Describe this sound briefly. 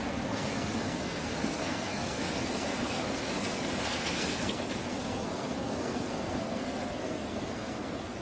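Sea waves washing in over a rocky shore, water rushing and trickling between the stones in a steady rush, with a few brief louder surges.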